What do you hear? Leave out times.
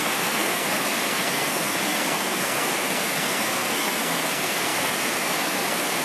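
Waterfall's falling water rushing steadily as an even, unbroken hiss, with no let-up or change.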